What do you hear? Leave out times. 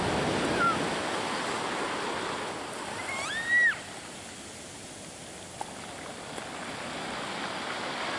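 Ocean surf washing in over a sand beach, a steady hiss of breaking and receding waves that swells and ebbs.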